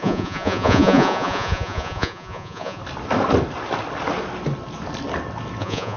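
A person jumping into a swimming pool, a loud splash about half a second in, followed by intermittent lighter splashing and sloshing of the water as swimmers move about.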